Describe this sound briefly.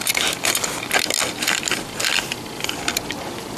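Handling noise from a die-cast toy car held in the fingers: irregular sharp clicks and crackles as nails and fingers knock and rub against it.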